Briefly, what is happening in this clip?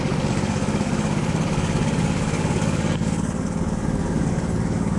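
Engine of a karakat, a homemade all-terrain vehicle on huge low-pressure tyres, running steadily as it drives along.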